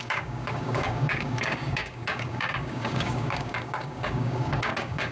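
Small plastic toy figures tapped down on a hard tabletop as they are hopped along: a run of light clicks, about four a second, over a steady low hum.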